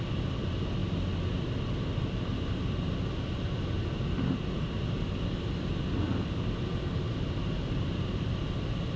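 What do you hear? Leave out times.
Seaplane's engine and propeller running steadily in cruise flight, a loud, even drone heard from inside the cabin.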